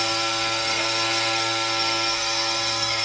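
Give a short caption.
Kuliland cordless hair trimmer with an Andis blade.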